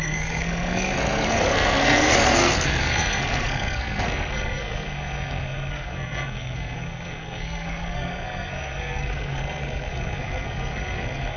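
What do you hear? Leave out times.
Onboard sound of an S5000 open-wheeler's 5.0-litre Ford V8, loud and close.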